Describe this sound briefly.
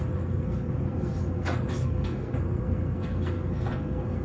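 A handful of light, irregular clicks and knocks, about eight in all.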